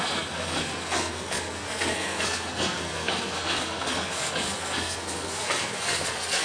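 Freight train of covered hopper cars rolling past, the wheels clacking irregularly over the rail joints over a steady rumble and rattle.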